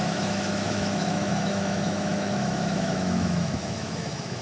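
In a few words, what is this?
boat engine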